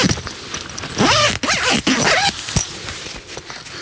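Zip on the mesh inner door of a Hilleberg tunnel tent being run in several quick pulls, about one a second, with a single sharp click a little under three seconds in.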